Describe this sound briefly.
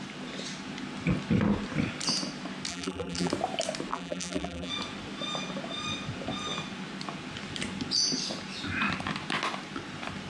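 Eating at a table: chewing, a plastic bottle being handled and capped, and a metal spoon clinking and scraping in a ceramic bowl, with scattered sharp knocks.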